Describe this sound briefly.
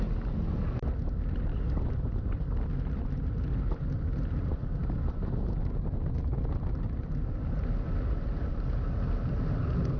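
Wind buffeting the microphone of an action camera on a moving road bike: a loud, steady low rumble.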